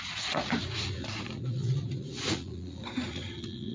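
Handling noise from a cardstock sheet of foil gift-tag stickers being flipped over and held up: two light taps about half a second in and a brief swish near the middle, over a low steady hum.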